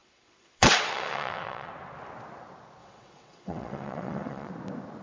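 A single rifle shot about half a second in, fired at close range at a downed bull moose as a finishing shot, ringing out and dying away over about two seconds. About three and a half seconds in, a duller, lower sound sets in suddenly and carries on.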